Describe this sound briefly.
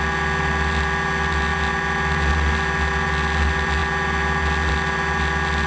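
Multirotor drone's electric motors and propellers whirring steadily, heard from the drone's own onboard camera as a blend of several steady high pitched tones. A low wind rumble on the microphone rises and falls underneath.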